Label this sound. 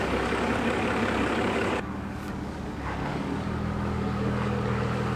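diesel engine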